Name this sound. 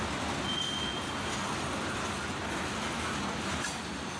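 freight train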